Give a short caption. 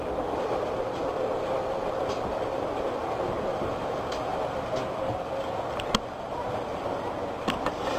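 Model diesel locomotives running on a model railroad layout: a steady running sound broken by a few sharp clicks.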